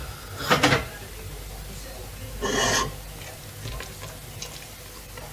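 A spatula scraping and stirring through saucy shredded cabbage in a stainless steel pot: two short scrapes, the first about a second in and the louder, the second about three seconds in.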